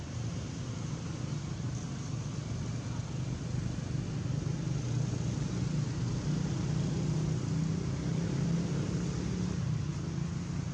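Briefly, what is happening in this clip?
Steady low rumble of outdoor background noise.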